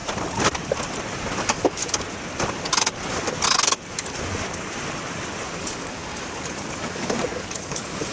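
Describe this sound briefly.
Workshop handling noise from a sheet-metal front panel being fitted to a truck body frame: scattered clicks and knocks of metal on metal.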